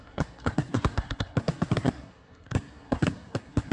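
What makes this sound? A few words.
fireworks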